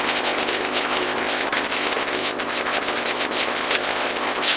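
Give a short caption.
Strong wind blowing across the microphone: a loud, steady rushing with constant fine buffeting.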